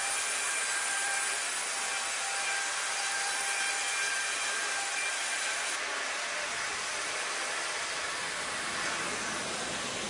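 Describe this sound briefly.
Bongioanni Artiglio CGH 1000 log band saw cutting through a squared timber on its carriage.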